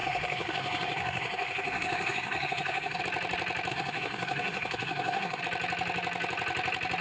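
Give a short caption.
Comet 5 HP single-cylinder stationary diesel engine running steadily, a rapid even firing beat.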